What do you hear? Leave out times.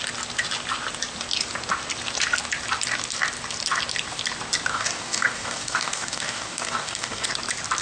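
Miniature pinscher chewing and gnawing a piece of raw chicken: a continuous run of small, irregular clicks and crunches from its jaws working the meat.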